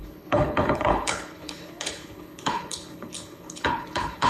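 Spoon stirring softened garlic butter in a glass mixing bowl, knocking and scraping against the glass in a dozen or so irregular clicks and taps as the butter is worked smooth and creamy.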